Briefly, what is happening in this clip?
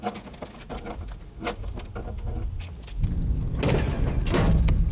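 Irregular metal clinks, knocks and rattles from hands working at a loaded car trailer.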